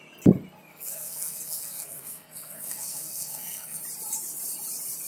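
A short knock about half a second in, then a whiteboard duster rubbing across the board as it is wiped clean: a steady, dry, high-pitched wiping hiss from about a second in.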